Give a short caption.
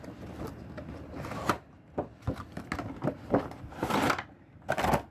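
Cardboard toy box with a plastic window being handled and turned over: irregular scrapes, rustles and knocks of the packaging.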